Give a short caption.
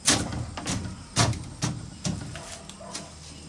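Bamboo poles knocking and clattering against one another and against a woven bamboo panel as they are handled and stood upright. The knocks come in irregular runs.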